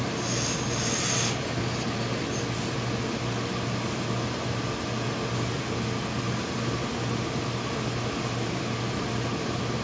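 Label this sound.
steam iron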